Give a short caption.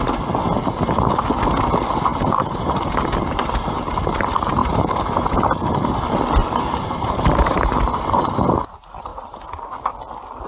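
YT Capra enduro mountain bike riding fast down a dirt trail: tyre noise with the chain and frame rattling and knocking over bumps, and rushing air on the microphone.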